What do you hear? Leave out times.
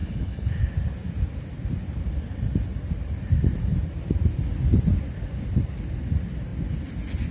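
Wind buffeting the microphone, an uneven low rumble.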